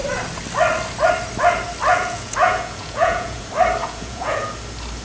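Black Labrador retriever barking in a steady series, about nine barks at roughly two a second, stopping about four and a half seconds in.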